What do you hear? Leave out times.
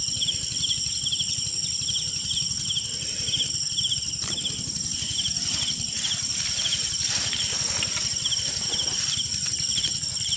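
Insects calling.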